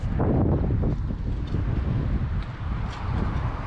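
Wind buffeting the microphone of a camera carried on a moving bicycle, a steady low rumble with faint road noise under it.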